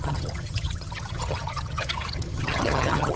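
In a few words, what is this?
water splashing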